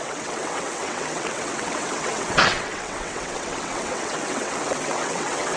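Muddy, fast-flowing river water rushing steadily around a swimming hippopotamus, with a brief splash about two and a half seconds in.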